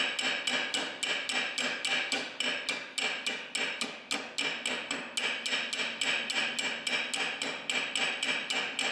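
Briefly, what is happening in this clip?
Small hammer peening over a pin set on an anvil.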